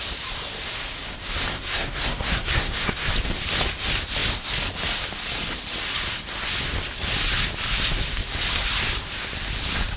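Long fingernails scratching and rubbing over a floral-print skirt's fabric, a continuous scratchy hiss in quick repeated strokes, about two to three a second.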